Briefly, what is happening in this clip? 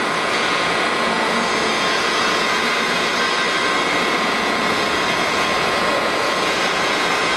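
Large plate rolling machine running as its rolls bend a heavy metal plate: a steady mechanical drone with a constant faint whine.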